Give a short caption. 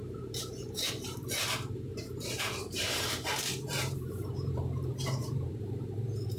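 Kitchen knife cutting through a watermelon's rind and juicy flesh: a series of short rough scraping cuts.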